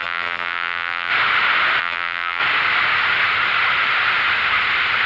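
Steady, even rushing noise of a mountain creek flowing nearby, with no distinct events.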